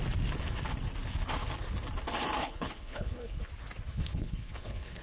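A mountain bike rattling and knocking on a downhill trail over a steady low rumble, with a short loud hiss about two and a half seconds in and faint voices.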